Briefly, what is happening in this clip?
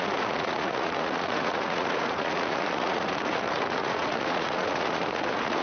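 Steady rush of wind and road noise from an FPT fire pumper driving at speed, picked up by a microphone mounted outside the cab.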